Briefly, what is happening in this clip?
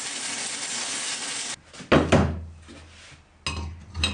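Hand metalworking sounds.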